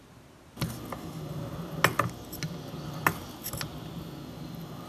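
Metal clicks and clunks from a partly disassembled small engine being turned over by hand, its piston moving up and down in the cylinder. It starts about a second in, with the sharpest clicks about two and three seconds in.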